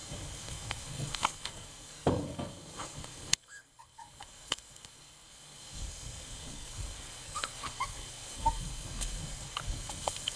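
Miniature dachshund puppies whimpering and giving several short, high, squeaky yips as they play.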